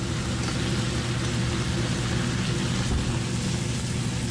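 Shrimp, onion and green pepper sizzling steadily in a hot wok over a gas burner, with a steady low hum underneath.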